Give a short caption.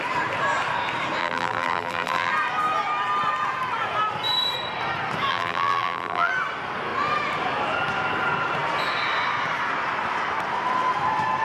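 Indoor volleyball rally: the ball being struck repeatedly by players' hands and arms, with players calling out and spectators shouting and cheering, echoing in a large hall.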